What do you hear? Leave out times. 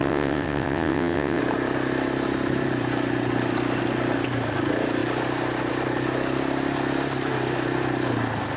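ATV (quad) engine running on the move at a fairly steady speed, its pitch holding with small dips and rises, over a constant rush of noise.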